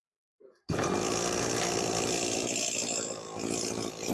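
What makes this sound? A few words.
brushcutter engine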